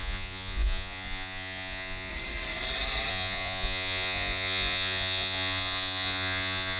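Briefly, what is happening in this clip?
A 50cc moped engine racing on a dirt track, its pitch rising and falling as the throttle opens and closes, with other moped engines close by. Wind buffets the microphone.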